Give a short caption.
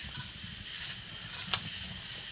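Crickets trilling steadily and high in the night, over low rustling and footstep noise as someone pushes through palmetto scrub, with a few sharp snaps.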